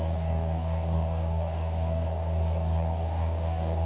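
Cessna 172's piston engine and propeller droning steadily at full power during the climb-out after a short-field takeoff.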